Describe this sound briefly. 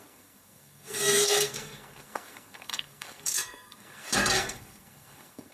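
Steel motor-mount bracket clinking, scraping and knocking against the cast housing of an electric motor as it is fitted by hand, with several sharp metal knocks.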